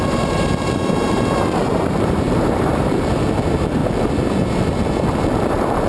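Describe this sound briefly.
Wind rushing over a camera mounted on a Multiplex EasyStar RC glider in flight.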